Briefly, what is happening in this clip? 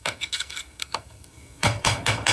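Open-end wrench clinking on the steel lock ring of a Yamaha Zuma's steering stem as the ring is worked loose: scattered metal clicks and taps in a few short clusters.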